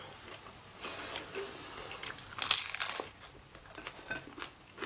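A person eating a prawn and chilli stir fry: cutlery clicking and scraping on the plate, and chewing, with scattered short clicks and a louder rasp lasting about half a second near the middle.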